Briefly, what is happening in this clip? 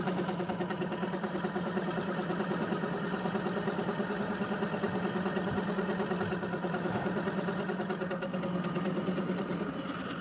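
Metal lathe running with its spindle turning a workpiece while a boring tool cuts inside the bore.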